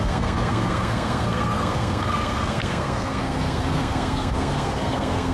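Steady low outdoor background rumble, with a faint tick about two and a half seconds in and another about four and a half seconds in.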